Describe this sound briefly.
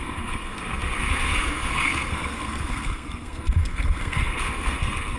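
Mountain bike rolling fast down a dirt singletrack: steady tyre and rushing-air noise with wind buffeting a GoPro's microphone, and a few sharp thumps as the bike hits bumps.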